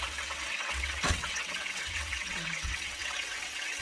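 Battered slices of sweet potato and apple deep-frying in hot oil: a steady crackling sizzle, with one sharp knock about a second in.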